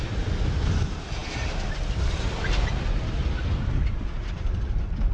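Ford Ranger pickup truck driving past close by, its engine rumble mixed with wind buffeting the microphone.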